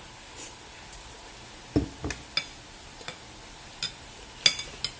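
A metal spoon clinking against a ceramic bowl several times, the sharpest clink ringing briefly. About two seconds in comes a dull knock, the loudest sound, as the bowl is set down on the wooden table.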